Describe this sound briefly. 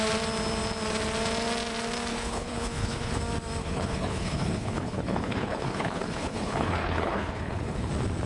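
DJI Phantom quadcopter's motors and propellers buzzing, heard close up from the camera slung beneath it. The whine shifts in pitch as the drone manoeuvres, over a steady rush of air.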